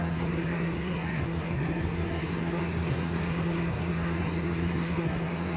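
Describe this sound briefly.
Car ferry's diesel engines running steadily under way: a deep, even drone with a fast low throb, over a broad rush of wind and water.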